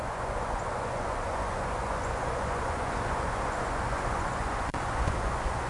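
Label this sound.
bird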